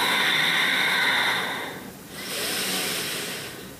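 A woman breathing slowly and audibly through a held pose: a louder breath of about two seconds, then a softer one.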